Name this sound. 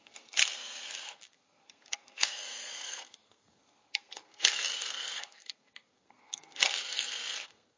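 power drill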